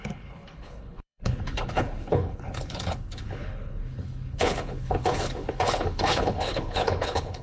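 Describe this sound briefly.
Irregular clicks, knocks and clatter of hands and tools on fasteners and plastic trim as the underbody bash guard of a Ford Ranger Raptor is unbolted.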